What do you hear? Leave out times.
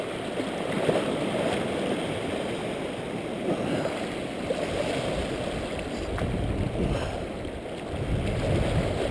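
Small waves washing and sloshing over shoreline rocks.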